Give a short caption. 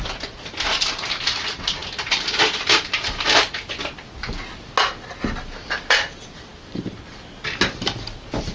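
Intermittent rustling and crinkling handling noise, coming and going irregularly.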